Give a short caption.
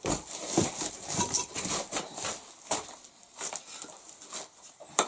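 Bricks clattering and knocking as they are handled.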